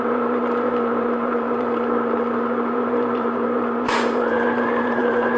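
Stand mixer motor running steadily with a constant hum as its flat beater mixes cake batter in a glass bowl. One sharp click about three and a half seconds in.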